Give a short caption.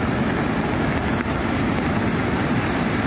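Loud, steady rushing noise of a rainstorm and floodwater pouring through a street canal. It plays as three joined clips.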